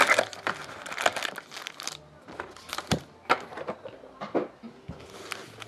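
Foil trading card packs crinkling and clicking as they are handled and set down on a table, in short scattered bursts.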